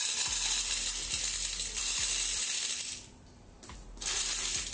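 River pebbles poured into a cooking pot, clattering against the pot and each other as they go in to be heated for stone-grilling. The pouring stops briefly about three seconds in, then a second pour clatters in.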